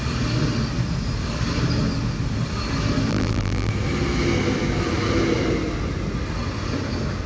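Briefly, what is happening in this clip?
Electric multiple-unit passenger trains running past close by, with a steady rumble of wheels on rail.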